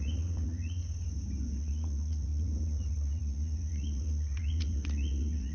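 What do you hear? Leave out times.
Wild turkeys calling in about five runs of six to eight quick, evenly spaced notes each. Under them are a steady high insect drone and a low rumble.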